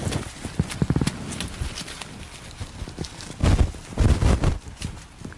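Cattail leaves and stalks rustling and brushing as a tall stalk is grabbed and handled, with a quick run of small ticks about a second in and several dull knocks in the second half.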